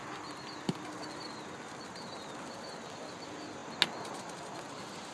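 Steel pétanque boules knocking: a dull knock about half a second in and a sharper, louder metallic clack about three and a half seconds in. Birds chirp faintly in the background.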